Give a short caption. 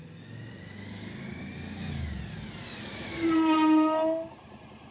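Suzuki DL1000 V-Strom's V-twin engine approaching, growing louder.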